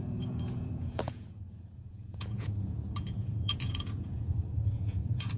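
Metal pushrods being dropped one by one into the pushrod holes of a GM 5.3 V8 cylinder head, giving light metallic clinks. There is one sharp clink about a second in and a quick run of them in the second half, over a low steady hum.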